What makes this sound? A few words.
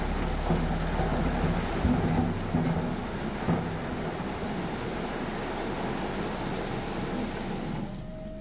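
tipper truck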